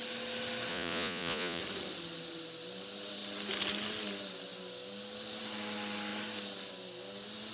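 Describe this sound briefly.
Upright vacuum cleaner running as it is pushed back and forth over a rug.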